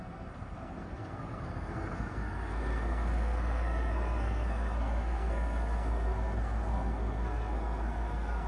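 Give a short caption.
A Watco Australia WRA-class diesel locomotive approaching and passing close by, its low engine rumble building to its loudest as it goes past, with a whine that rises in pitch over it. After it goes by, the grain hopper wagons roll past more quietly with faint wheel clicks.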